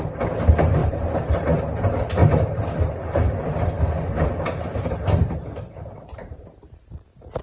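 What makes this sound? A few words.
washing machine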